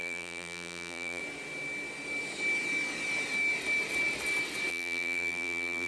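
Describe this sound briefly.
DreameBot D10 Plus robot vacuum running across a tiled floor, a steady high-pitched fan whine over a rushing suction noise.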